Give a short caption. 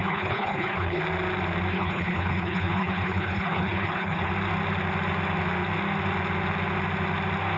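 DJI Phantom quadcopter's electric motors and propellers buzzing steadily in flight, recorded from on board, the pitch wavering slightly up and down as the motors change speed.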